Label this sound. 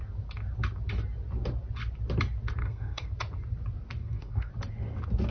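baby squirrel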